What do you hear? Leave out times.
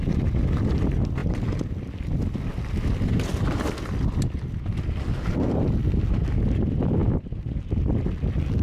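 Wind rushing over the microphone of a camera riding a YT mountain bike at speed down a rough gravel and rock trail, mixed with the rumble and rattle of the tyres and bike over loose stones and the odd sharp knock.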